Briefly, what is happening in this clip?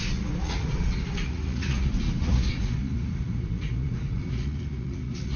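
City bus running and slowing to a stop, heard from inside.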